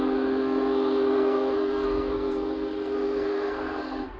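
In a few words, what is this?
steam whistle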